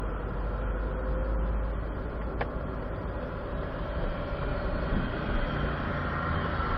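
Car driving: steady engine and road rumble, with a single short click about two and a half seconds in.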